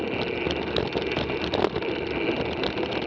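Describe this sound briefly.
Steady rushing rumble of a mountain bike rolling along a concrete track, heard through a camera mounted on the bike.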